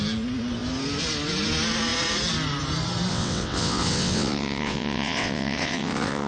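Several dirt bike engines revving up and down, overlapping, as the bikes ride past one after another.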